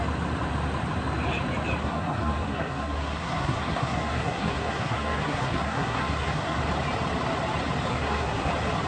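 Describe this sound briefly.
Steady low rumble of idling fire engines and other emergency vehicles.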